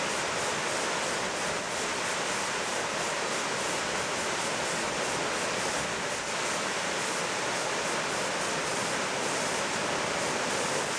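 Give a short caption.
Lepreau Falls, a wide stepped waterfall, pouring over rock ledges into a pool: a steady rush of falling water.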